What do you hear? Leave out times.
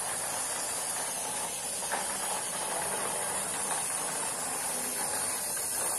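Multi-axle RC truck's electric motor and gearbox running, a steady hissing whir with a faint ratcheting gear texture as it drives across concrete.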